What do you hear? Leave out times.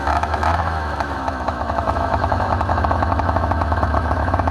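Motorized bicycle's small two-stroke engine running while riding.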